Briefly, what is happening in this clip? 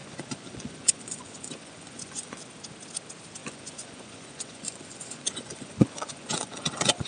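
Small parts and hardware being handled: scattered light clicks and clinks with some rustling.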